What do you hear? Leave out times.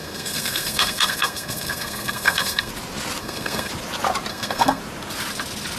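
A rag rubbing and wiping the mating face of a tractor water pump housing, with clusters of quick clicks and rustles as the metal part is handled and shifted on the steel bench.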